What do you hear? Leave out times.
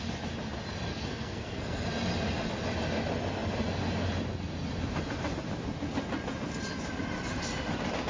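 Mixed freight train of tank cars and boxcars rolling past close by, a loud steady rumble with wheels clicking over the rail joints.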